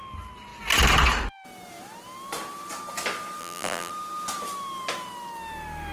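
Police siren wailing outside, its pitch holding, then sliding down slowly and sweeping back up, twice over. A loud, brief rushing noise about half a second in stops abruptly, and a low rumble swells in near the end.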